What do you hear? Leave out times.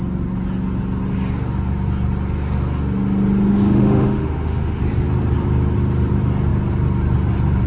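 Dodge Charger Scat Pack's 6.4-litre HEMI V8 accelerating, heard from inside the cabin.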